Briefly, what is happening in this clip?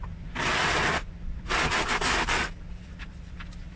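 Loose Lego bricks clattering and rattling as a hand rummages through a pile of them in a plastic storage tub. Two short bursts come first.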